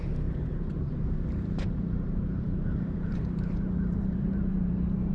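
Steady low mechanical hum over a low rumble; its pitch steps up slightly about one and a half seconds in. A single sharp click comes near two seconds.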